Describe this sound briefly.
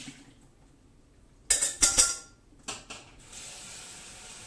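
Kitchen tap running into the sink in several short spells, with clatter of pots and utensils.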